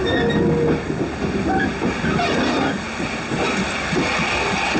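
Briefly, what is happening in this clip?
NSW 38 class Pacific steam locomotive 3801 rolling slowly past, its running gear clanking and its wheels squealing.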